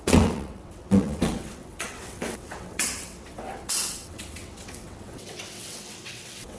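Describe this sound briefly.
Large cardboard monitor box being handled: scattered knocks, scrapes and rustles as the plastic strapping is pulled off, the box is set on a table and its flaps are opened.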